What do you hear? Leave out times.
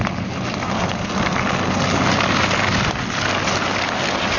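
Speed-skate blades scraping and cutting into natural lake ice as a pack of marathon skaters passes, with short scratchy strokes.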